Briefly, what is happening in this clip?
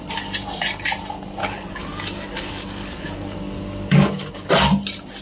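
Steel utensils and dishes clattering and clinking against each other and a stainless steel sink as they are scrubbed and set down by hand, in irregular bursts with short pauses between.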